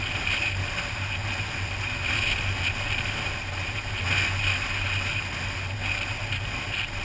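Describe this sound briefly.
A car driving along a highway.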